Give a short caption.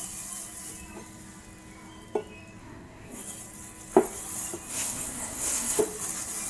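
A gloved hand kneading stiff dough in a glass bowl.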